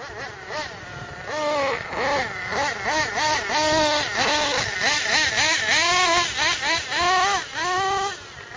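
GS Racing Storm Evo RC buggy's 3.5 cc (.21) two-stroke nitro glow engine on 16% nitro fuel, revving up and down again and again as the buggy is driven. It grows loud about one and a half seconds in and is loudest around the middle, with quick short revs near the end.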